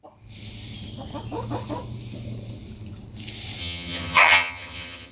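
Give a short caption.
Hens clucking.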